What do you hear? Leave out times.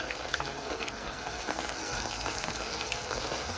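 Battered pork belly strips deep-frying in hot soybean oil.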